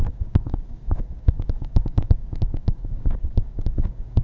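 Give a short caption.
Stylus tapping and scraping on a tablet surface while handwriting, a quick, irregular run of sharp clicks and knocks close to the microphone, over a steady low hum.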